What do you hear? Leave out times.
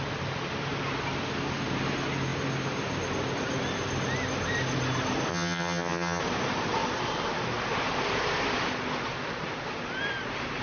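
Steady rushing outdoor background noise.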